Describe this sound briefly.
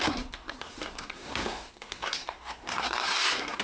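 Crinkling and rustling of a metallic plastic mailer bag as hands handle it and open it, close up, with frequent short crackles and taps.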